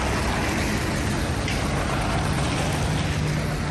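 A car passing close by on a wet road, its tyres hissing on the wet surface, loudest at the start and fading as it moves away, over a steady low hum of street traffic.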